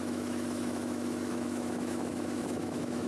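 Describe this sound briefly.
A motorboat's engine running steadily under way: an even drone with a low hum beneath it, over a constant hiss.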